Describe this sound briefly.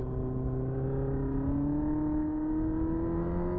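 Motorcycle engine accelerating hard in one gear, its pitch rising steadily.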